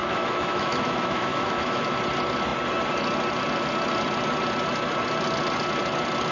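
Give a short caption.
Metal lathe running with a chainsaw cylinder spinning in its chuck while the tool cuts the cylinder's base flange, the cut chattering and vibrating.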